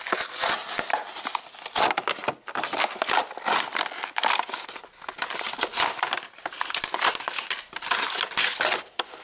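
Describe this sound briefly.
Clear plastic blister packaging being crinkled, torn and handled: irregular bursts of crackling and rustling.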